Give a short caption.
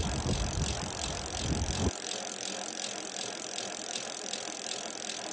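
An e-bike being ridden, heard from a handlebar-mounted camera: tyre noise and rattling with a fast, even ticking.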